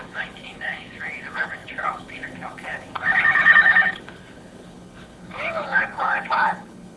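Playback of a recorded telephone call: a voice heard over a narrow phone line, not clear enough to make out. Partway through, a steady pitched tone holds for about a second, and then the voice returns briefly.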